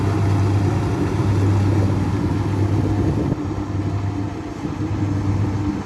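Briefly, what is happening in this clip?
Kubota DC60 combine harvester running under load while cutting and threshing rice: a steady engine and machinery drone with a deep hum.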